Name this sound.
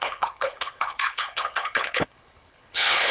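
frying egg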